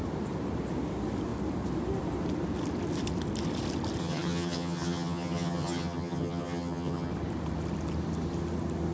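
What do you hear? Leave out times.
A motor engine running with a steady low hum, its pitch shifting slightly now and then.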